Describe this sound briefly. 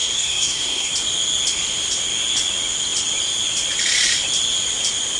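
Steady high-pitched insect chorus, a continuous trilling with a regular pulse. A few short bird calls cut in.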